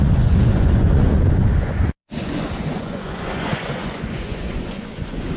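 Wind buffeting the microphone of a camera skiing downhill at speed. It cuts out for a moment about one and a half seconds in, then goes on as a quieter rush of wind.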